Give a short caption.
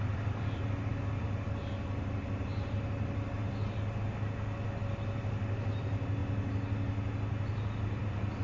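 Steady low drone of a large diesel engine.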